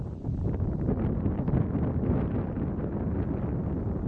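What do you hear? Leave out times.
Wind buffeting the camera microphone: an uneven low rush that swells and dips in gusts.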